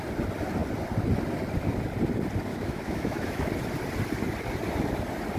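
Sea surf washing onto the beach and breaking over low rocks, a steady rushing wash, with wind buffeting the microphone.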